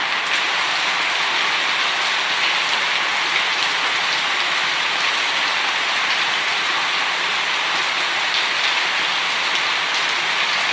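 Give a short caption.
Gentle rain falling steadily: an even hiss with scattered faint drop ticks.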